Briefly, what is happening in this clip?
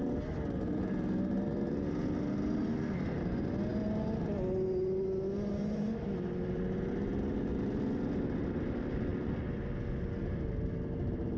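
1981 Suzuki RM465's 465 cc single-cylinder two-stroke engine running under way.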